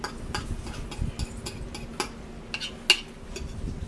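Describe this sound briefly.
Metal fork clinking and scraping against a bowl as tuna is mixed and scooped.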